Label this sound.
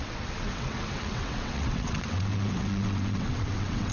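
socket wrench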